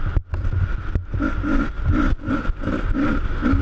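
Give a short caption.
Enduro motorcycle engine revving up and dropping back again and again as it is ridden hard over a rough, snowy trail. Frequent knocks and clatter come from the bike jolting over bumps.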